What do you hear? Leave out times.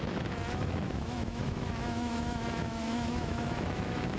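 DJI Phantom 2 quadcopter's motors and propellers buzzing in flight, a whine of several tones that drift up and down as the motors change speed, with wind rushing over the microphone.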